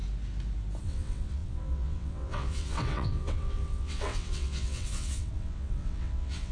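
Broad paintbrush loaded with wet gouache rubbing across paper in several short scratchy strokes, bunched together from a little before halfway to about three-quarters through.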